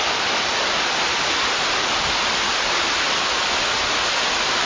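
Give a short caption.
Mountain stream cascading over mossy boulders, a steady rush of water.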